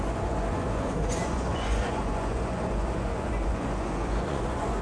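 Demolition excavator running steadily, with its crusher jaws working on the concrete structure; two sharp knocks about a second and a half and one and a half seconds in. Road traffic passes.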